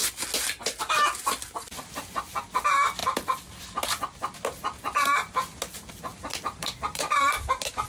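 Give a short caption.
Dry corn husks crackling and tearing as they are stripped from ears of corn.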